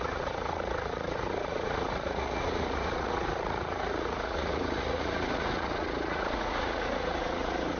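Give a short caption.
Eurocopter EC135 helicopter running on the pad, with the rotor turning and a high turbine whine.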